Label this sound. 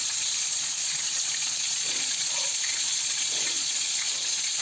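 frying pan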